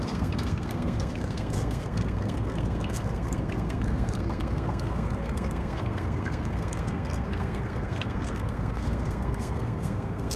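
Puppies feeding from a stainless-steel bowl: quick irregular licking and clicking of mouths and tongues against the metal, over a steady background hiss.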